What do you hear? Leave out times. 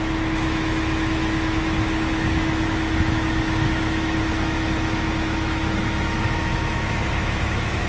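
Steady mechanical drone, like an idling engine, with a constant hum. Three short hisses break in.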